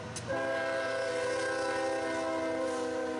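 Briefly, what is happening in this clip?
CSX diesel freight locomotives sounding a multi-note air horn in the grade-crossing pattern, long, long, short, long, over the steady drone of their engines. After the last blast the double-stack intermodal well cars roll past with a steady rumble and clickety-clack of wheels on rail joints.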